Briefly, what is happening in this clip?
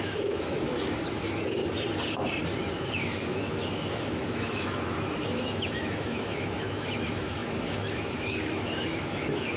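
Small birds chirping in the background, short scattered calls over a faint steady hiss.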